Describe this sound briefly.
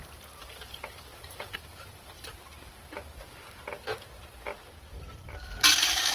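Soaked sticky rice being drained from an enamel basin.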